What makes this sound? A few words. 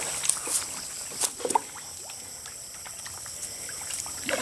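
fish splashing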